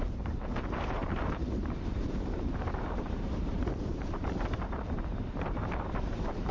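Wind buffeting the microphone on the open deck of a moving ferry: a steady, dense low rumble. Just before the end the sound turns abruptly brighter and hissier.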